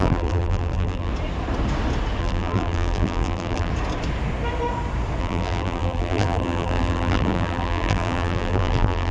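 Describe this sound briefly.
Steady rumble of wind and road traffic while cycling through city streets.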